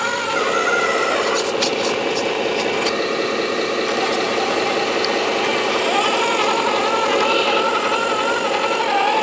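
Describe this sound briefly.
Radio-controlled scale trucks driving, their motors and drivetrains giving a steady whine whose pitch wavers with the throttle.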